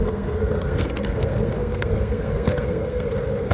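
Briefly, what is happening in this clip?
Steady travel noise while riding along a paved street.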